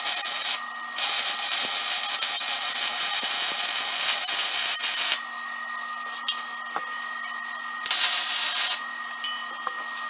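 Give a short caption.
Wire-feed welder arc welding quarter-inch-wall steel tubing: a steady hiss full of sharp crackles and spatter, in three beads. The first is long and the most crackly.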